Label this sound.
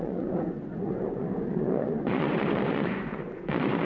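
machine gun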